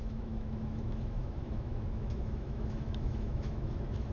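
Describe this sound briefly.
Inside a moving double-decker bus.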